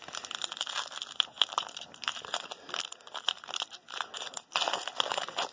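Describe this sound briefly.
Foil wrapper of a Panini basketball card pack crinkling in the hands as it is pulled from the box and torn open, a fast irregular crackle throughout.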